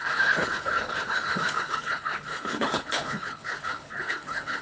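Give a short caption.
Domestic chickens clucking in a rapid run of short repeated notes.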